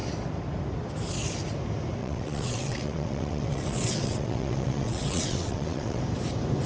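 Steady low rumble of surf with a scratchy swish of sand repeating about every second and a quarter.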